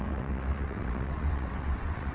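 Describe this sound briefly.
Road traffic.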